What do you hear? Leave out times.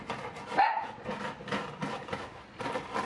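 A hand-held stone crushing and grinding nuts on a wooden cutting board: a dense, continuous run of crunching and scraping strokes of stone against wood.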